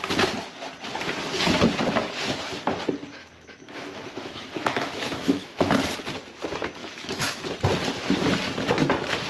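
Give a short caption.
German shepherd ripping and crunching a large cardboard box, with irregular bursts of tearing and crumpling cardboard.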